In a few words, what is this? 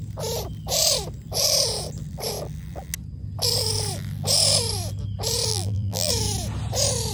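skunk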